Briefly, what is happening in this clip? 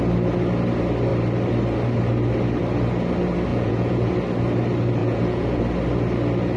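Electric fan running close by with a steady hum.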